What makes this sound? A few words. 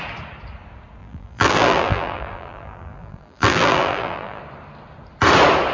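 rifle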